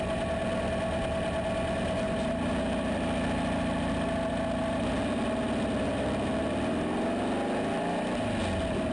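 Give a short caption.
Sand rail engine running as the buggy drives over the dunes.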